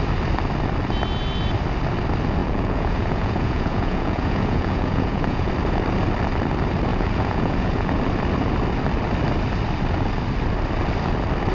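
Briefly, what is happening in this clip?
Steady wind rush over the microphone with engine and road noise from a KTM 390 Adventure motorcycle being ridden at speed.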